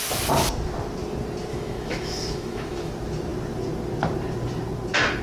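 Onions and garlic sizzling in a frying pan for about a second, then cut off suddenly. Low room tone with a faint hum follows, with a light click and then a sharp knock near the end.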